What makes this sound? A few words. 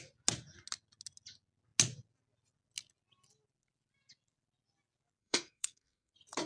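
hammer on wood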